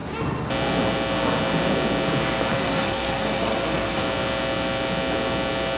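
Steady electrical hum and hiss from a sound system, cutting in suddenly about a second in and holding steady, typical of a microphone channel being opened.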